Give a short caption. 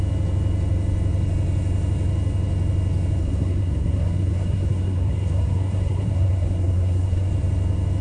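A vehicle engine idling steadily close by, a constant low hum that does not change.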